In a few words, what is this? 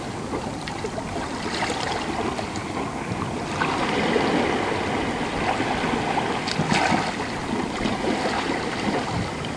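waves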